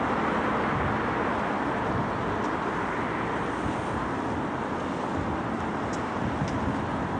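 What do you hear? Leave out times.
Steady road traffic noise from cars passing on the road alongside.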